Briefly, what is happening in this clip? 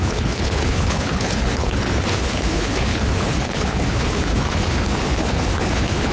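Steady hiss of background noise with a low hum underneath and scattered faint ticks.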